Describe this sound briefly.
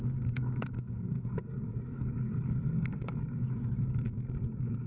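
Steady loud wind rumble over the microphone of a camera moving fast along a dirt trail, with scattered light clicks and rattles.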